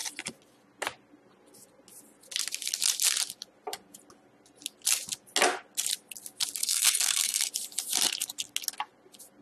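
Foil hockey card pack wrapper crinkling and tearing as a pack is opened, in several short bursts, with cards rustling in the hands between.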